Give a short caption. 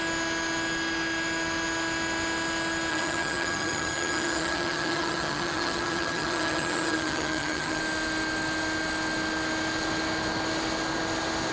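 The Bixler 2's brushless outrunner motor (NTM Prop Drive 35-30 1400kv) spinning a 9x6 propeller, heard through the plane's onboard camera.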